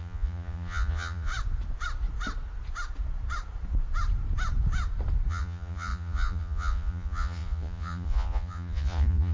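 Crows cawing: a long run of short, harsh caws, about two a second, that stops near the end, over a steady low rumble.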